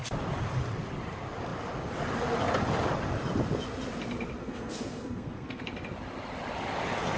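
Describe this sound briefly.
Woodworking power-tool noise.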